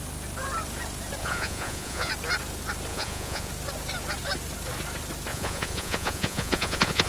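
Trumpeter swan giving short, faint honking calls. Near the end comes a run of quick taps that builds into a louder rush of wing flapping as the swan spreads its wings.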